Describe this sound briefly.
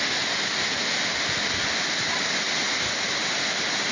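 Steady, unbroken rush of Pongour Falls, a wide waterfall spilling down many rock ledges.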